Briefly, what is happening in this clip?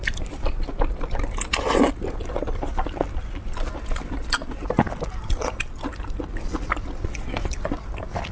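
Close-miked eating of braised pig stomach and large intestine: wet chewing and biting with many short, sharp mouth clicks and smacks, and a few longer wet, noisy stretches.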